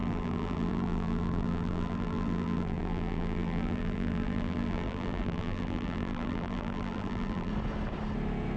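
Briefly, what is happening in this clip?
A CF Moto 625 quad's single-cylinder engine runs at a steady pace on a gravel track.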